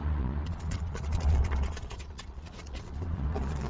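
A quick, irregular series of light clicks and taps over a low rumble.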